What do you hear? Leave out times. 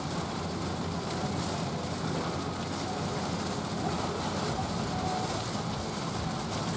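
A car driving in heavy rain: a steady low road and engine rumble with the hiss of rain over it.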